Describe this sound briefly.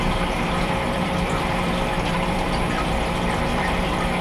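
Steady trickling and bubbling of a home aquarium's filter.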